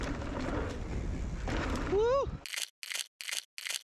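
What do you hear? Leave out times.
Electric mountain bike riding down a rocky dirt trail: tyres crunching over dirt and stones, the bike rattling, and wind on the camera.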